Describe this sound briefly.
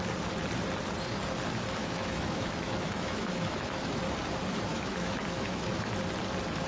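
Steady rain, with small drop ticks through an even hiss. A faint steady mid-pitched tone runs beneath it.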